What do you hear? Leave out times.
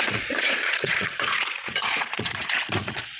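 A metal spoon stirring mussels in their shells in a metal wok.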